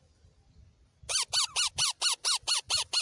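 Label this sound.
parakeet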